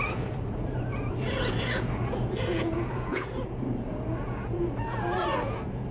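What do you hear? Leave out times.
A litter of young puppies whining and squeaking: many short, high, thin cries that slide up and down in pitch, often overlapping, over a steady low hum.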